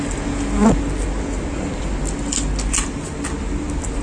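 Eating sounds of a man chewing food taken by hand, with a sharp mouth smack about a second in and two smaller smacks near the three-second mark. A steady low buzz runs underneath.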